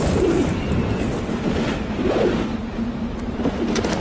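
A dove cooing softly twice, once near the start and again a little past the middle, over a faint breeze.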